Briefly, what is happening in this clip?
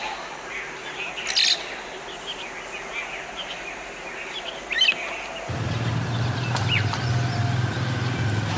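Wild birds chirping in rural surroundings.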